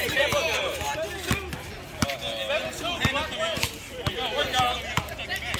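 Basketball dribbled on an outdoor hard court: a run of sharp bounces, unevenly spaced at about one or two a second, over the chatter of spectators' voices.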